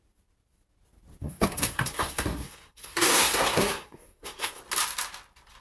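Dry cat kibble and a plastic food dish rattling and clattering in an empty bathtub as a kitten gets at the food, in three loud bursts with the middle one loudest.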